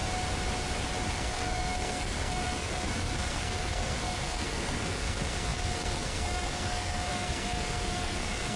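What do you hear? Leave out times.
GEnx turbofan jet engine decelerating: a steady rush of air with a whining fan tone and its overtones, falling slowly in pitch as the 18-blade carbon-fibre fan spools down.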